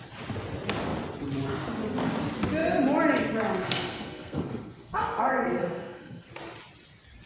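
Indistinct voices talking in a large, echoing church hall just after a choir's singing dies away, with a couple of light knocks.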